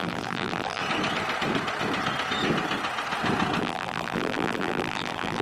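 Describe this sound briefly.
Kubota M6040SU tractor's four-cylinder diesel engine running under load as it pushes a combine harvester stuck in mud, the engine note swelling and pulsing unevenly as the wheels work in the mud.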